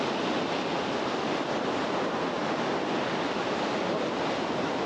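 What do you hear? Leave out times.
Surf breaking and washing up a sandy beach: a loud, steady rush of waves with no let-up.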